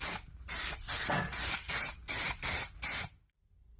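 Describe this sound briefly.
A sanding block rubbed back and forth by hand over cast iron and sheet-steel parts, first in quick continuous strokes.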